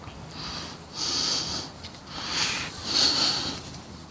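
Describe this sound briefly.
A person breathing close to a phone microphone while walking.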